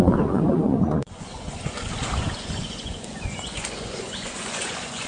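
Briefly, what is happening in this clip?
Shorebirds calling with short rising and falling whistles over a steady low rumble.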